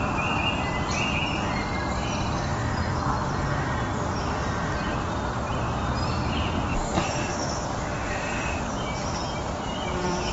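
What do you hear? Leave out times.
Small birds chirping and singing, short high calls scattered throughout over a steady low hiss.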